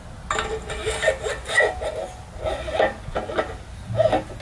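Metal clinking and knocking as a suspension fork's steerer is fitted up through the head-tube bearings of a scooter frame: a run of irregular sharp clinks, a few with a short ring, starting about half a second in.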